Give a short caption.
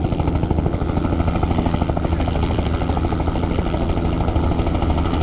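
Helicopter flying low over the airfield: a steady engine drone with a rapid, even rotor beat that carries on without a break.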